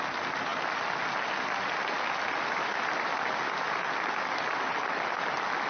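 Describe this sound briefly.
Large crowd applauding.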